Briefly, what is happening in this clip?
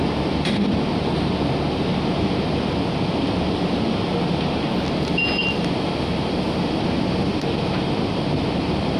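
Steady engine and road noise inside a 2018 Gillig Low Floor transit bus under way.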